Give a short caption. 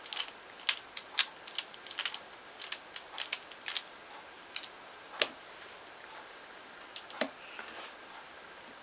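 Plastic pyraminx puzzle being turned by hand.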